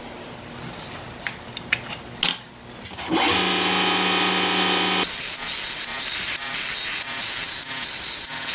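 A few light clicks and a sharp tap, then a belt grinder starts about three seconds in and runs free with a steady whine. About two seconds later the steel hatchet head is pressed to the belt and the whine gives way to grinding, which swells and eases about twice a second as the head is worked against the belt, throwing sparks.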